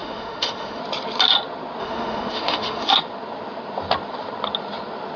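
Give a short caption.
Handling noise on a workbench: a few sharp clicks and knocks.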